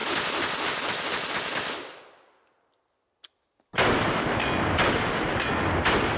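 Franchi SPAS-12 12-gauge shotgun fired once, the blast ringing out loud for about two seconds before fading away. After a short silence and a single click, a muffled low rumble follows with a dull thud about once a second.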